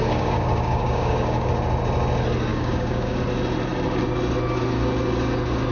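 A steady low hum with one constant low tone, even in level throughout.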